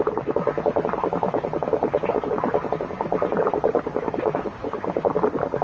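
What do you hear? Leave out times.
Homemade PVC bell siphon draining, water and air gurgling and sputtering in a dense rapid crackle as air bubbles get in from the base: the siphon is almost ready to break.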